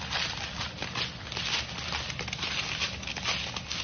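Small plastic bags of diamond-painting drills and crystals crinkling and rustling in irregular handling noise as they are picked up and sorted.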